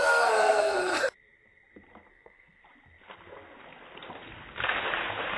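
A man's long yell, falling in pitch, cuts off suddenly about a second in. After a near-silent gap, ice water from a bucket splashes over him from about four and a half seconds in.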